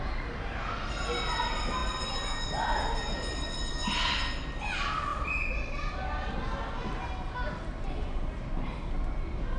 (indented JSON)
{
  "title": "St. Mary Abbots C of E Primary School, Kensington Church Ct, Kensington, London, UK - St. Mary Abbots playground time",
  "date": "2019-05-01 12:23:00",
  "latitude": "51.50",
  "longitude": "-0.19",
  "altitude": "18",
  "timezone": "GMT+1"
}